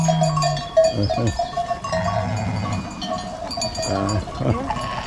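A flock of sheep in a pen, with bells clinking and ringing over and over and a few short bleats.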